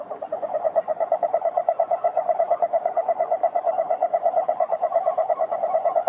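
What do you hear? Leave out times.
Male cururu toads (Rhinella marina) giving their advertisement call: long, low, rapidly pulsed trills.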